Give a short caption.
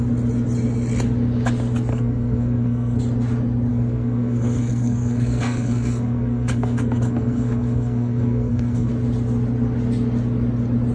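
A steady low electrical hum, with a few faint short squeaks and rustling from a newborn Schnauzer puppy being rubbed in a towel and suctioned with a bulb syringe to clear fluid from its lungs.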